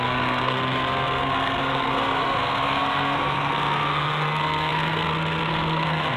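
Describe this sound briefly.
A vehicle engine under way.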